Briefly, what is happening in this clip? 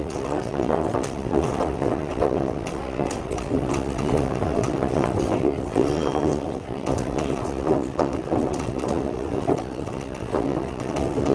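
Shonan Monorail 5000 series suspended monorail car running at speed, heard from inside the front cab: a steady, rough running noise with irregular clicks and rattles.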